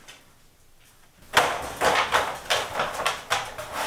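A golden retriever climbing into a wire dog crate. From about one and a half seconds in, its paws and body clatter on the bare bottom pan and the wire frame rattles, a string of loud knocks that is very loud and super echoey off the tile.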